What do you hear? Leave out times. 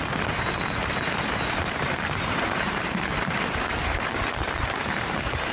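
Steady rain falling on muddy floodwater: an even hiss dotted with many small drop ticks.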